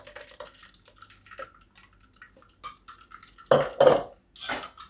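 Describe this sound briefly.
A steel spoon scrapes and stirs thick blended bael fruit pulp against a stainless steel mesh strainer in irregular strokes, and the strained juice trickles and drips into a steel bowl below.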